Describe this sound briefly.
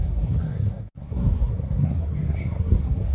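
Woodland ambience: an insect calling in a steady, even pulse high up, with a few faint bird chirps, over a low wind rumble on the microphone.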